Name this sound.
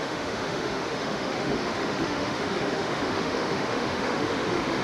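stream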